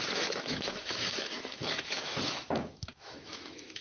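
Paper packing crinkling and rustling as it is pulled off a potted orchid, with many small crackles. The rustling dies down about three seconds in.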